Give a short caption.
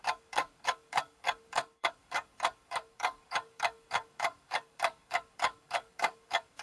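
A clock ticking at a fast, even rate, each tick a sharp click.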